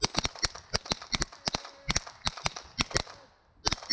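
A rapid, uneven string of pistol shots, about eighteen in three and a half seconds, too many and too close together for one gun: several shooters firing at once on the fire command. The shooting pauses briefly, then two last shots come near the end.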